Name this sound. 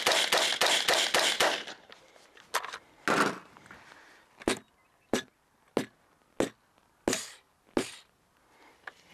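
rifle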